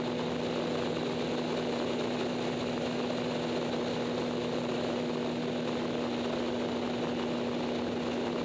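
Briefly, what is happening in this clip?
Stolp SA-750 Acroduster biplane's piston engine and propeller running steadily in flight, heard from the cockpit.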